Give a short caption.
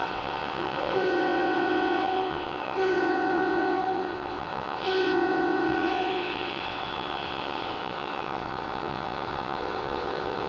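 A model truck's sound module sounding a multi-note air horn.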